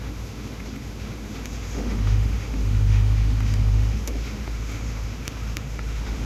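Light rain outdoors on a wet road, with a low rumble that swells between about two and four seconds in and scattered sharp ticks of drops.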